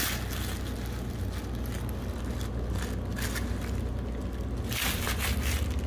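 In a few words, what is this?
handling noise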